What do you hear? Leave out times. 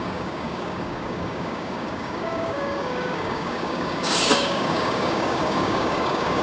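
Steady street traffic noise from passing vehicles.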